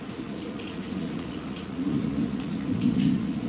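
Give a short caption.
Heavy rain.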